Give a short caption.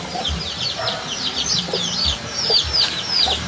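Chicks peeping.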